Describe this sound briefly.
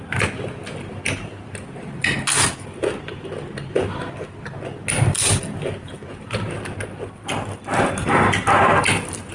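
Close-up eating sounds: several sharp, crisp crunches as a papad (thin fried lentil wafer) is bitten and chewed, between softer chewing and fingers mixing khichuri on a steel plate.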